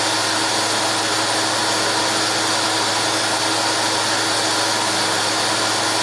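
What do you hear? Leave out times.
Steady mechanical whir with a constant hum, unchanging throughout: a film projector's motor and fan running while a silent home movie is played back.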